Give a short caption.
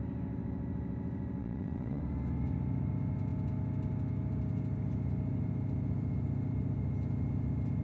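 Diesel engine of a Class 158 diesel multiple unit running under power as the train pulls away and accelerates, heard from inside the carriage.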